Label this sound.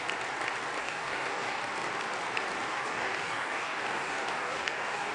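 applause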